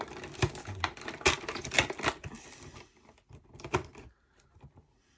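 A cardboard advent calendar door and its packaging being opened by hand: a quick, irregular run of clicks and crackles that stops about three seconds in, with one more short flurry about a second later.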